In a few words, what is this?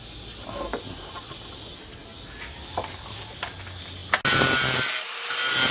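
hammer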